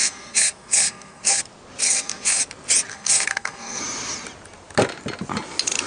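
Aerosol spray paint can sprayed in short bursts, about two a second, then one longer, softer pass, laying tan paint onto rifle parts. A few sharp clicks follow near the end.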